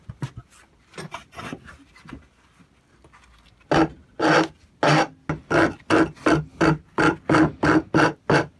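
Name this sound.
hand tool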